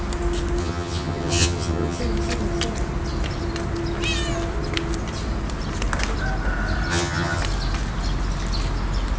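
Outdoor street ambience: a steady hum that stops about halfway through, a few faint short animal calls (one about four seconds in), and scattered light clicks.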